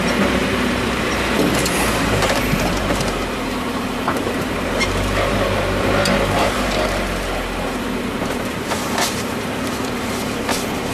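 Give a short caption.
GAZelle light truck running at low speed, heard from inside the cab as a steady low engine hum.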